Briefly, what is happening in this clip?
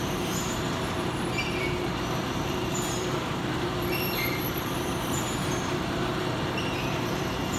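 Factory packaging machinery running.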